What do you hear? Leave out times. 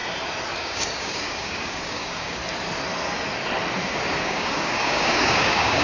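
Jet aircraft noise on an airfield.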